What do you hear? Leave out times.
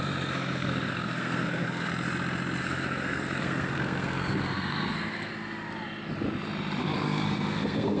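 Tractor's diesel engine running steadily under load as the tractor, on cage wheels, pulls a puddling harrow through a flooded paddy field.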